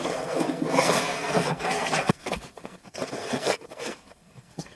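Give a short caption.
Hand tools worked against a plasterboard wall around a socket box.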